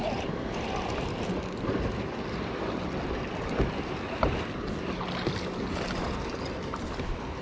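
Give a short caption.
Wind buffeting the microphone and water lapping on open lake water.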